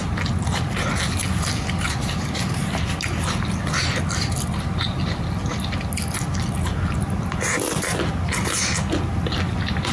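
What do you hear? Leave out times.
Close-miked eating sounds of a person chewing mapo tofu with rice: many small wet clicks and smacks.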